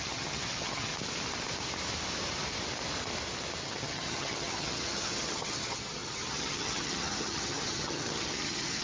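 Monsoon-swollen waterfall: a loud, steady rush of falling water and spray.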